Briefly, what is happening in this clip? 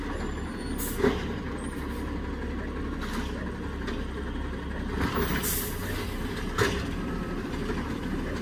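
Peterbilt 320 garbage truck with a Scorpion body, its diesel engine running steadily at low speed.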